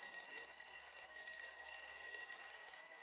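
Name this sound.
alarm clock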